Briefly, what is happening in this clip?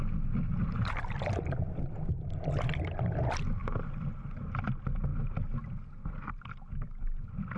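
Water rushing and splashing along a surf kayak's hull as it is paddled through the waves, heard from the bow deck.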